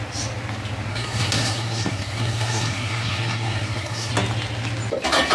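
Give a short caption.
Metal spatula clinking and scraping against a pan of rice.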